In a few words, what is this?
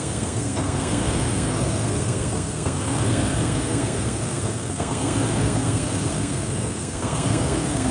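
rowing machine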